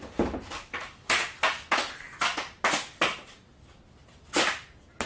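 Street-hockey stick knocking the puck against pavement in a quick series of sharp taps, two or three a second, as it is stickhandled. The taps stop about three and a half seconds in, then two more come near the end.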